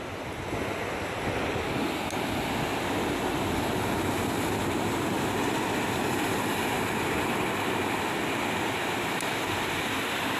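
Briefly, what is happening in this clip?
Surf breaking on a beach.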